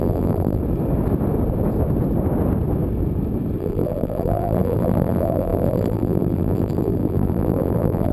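Wind buffeting the microphone of a camera on a moving bicycle: a loud, steady low rush of noise.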